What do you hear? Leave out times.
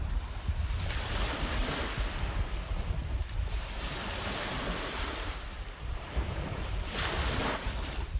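Sea waves washing onto a rocky shore, rising in repeated surges, with wind buffeting the microphone.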